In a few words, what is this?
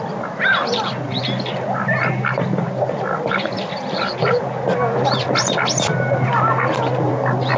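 duck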